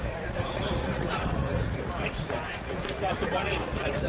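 Indistinct voices of people talking and calling out, with one voice louder near the end.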